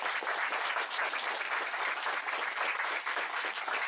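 Audience applauding: many people clapping steadily after a talk.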